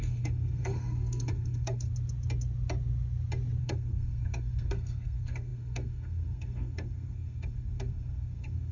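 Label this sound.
wall clock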